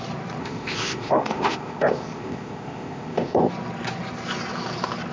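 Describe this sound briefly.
Printed paper sheets handled on a cutting mat: a few brief, soft rustles and taps as sheets are lifted, shuffled and set down, over faint room hum.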